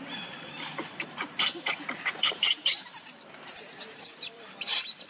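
Baby monkey crying in rapid, high-pitched squeaks and short squeals, coming thicker after about two and a half seconds.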